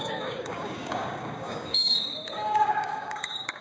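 A basketball game on a hardwood gym floor: the ball bouncing, sharp knocks of play and short high squeaks, under the voices of players and the bench, with the echo of a large hall.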